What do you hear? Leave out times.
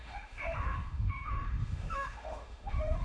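A pack of beagles baying on a rabbit's track, several dogs giving short, rapid, overlapping barks. Wind rumbles on the microphone underneath.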